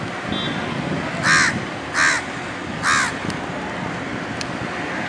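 A crow cawing three times, short harsh calls a little under a second apart, over a steady low rumble.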